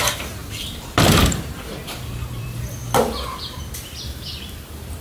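A wooden toilet-stall door slams shut about a second in, followed by a softer knock of the door about two seconds later.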